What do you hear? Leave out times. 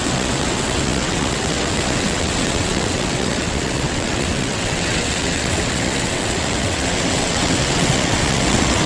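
Surf breaking and washing over a rocky shore: a steady rushing noise with a strong low rumble and wind on the microphone.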